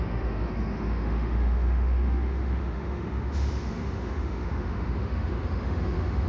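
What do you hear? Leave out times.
EXO commuter train of Bombardier multilevel coaches pulling out, pushed by a GMD F59PHi diesel locomotive with a 12-cylinder EMD 710 engine.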